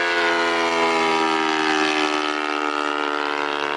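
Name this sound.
RC airplane engine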